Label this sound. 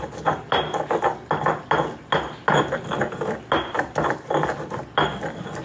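kitchen utensils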